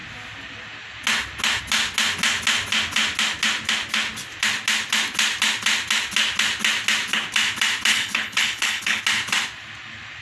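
Kitchen knife quickly slicing a cucumber on a plastic cutting board: rapid chops at about four a second. They start about a second in, break off briefly near the middle, and stop about a second before the end.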